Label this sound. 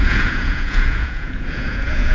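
wind and skis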